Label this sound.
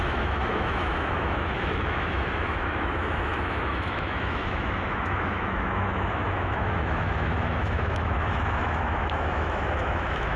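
road traffic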